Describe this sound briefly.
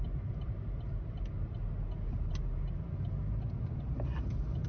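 Road and engine noise inside a moving car.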